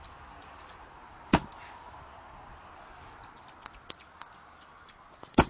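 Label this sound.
log splitting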